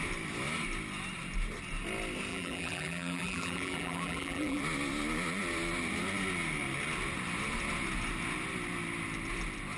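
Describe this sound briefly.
MX2 motocross bike engine heard from on board, revving hard and falling back again and again as the rider accelerates, shifts and backs off through the track, with steady wind rush on the microphone. A few sharp knocks cut through.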